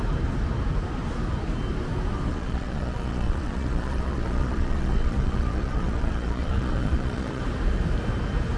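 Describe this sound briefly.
Busy city street ambience: steady traffic noise from passing cars on a large road.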